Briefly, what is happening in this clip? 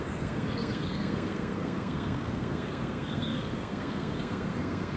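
Steady low outdoor rumble, with a few faint, high, short bird chirps scattered through it.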